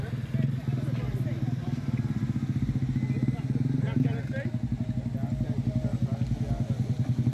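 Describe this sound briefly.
A vehicle engine running close by.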